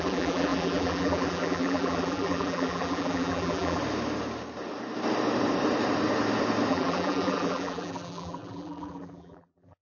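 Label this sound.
engine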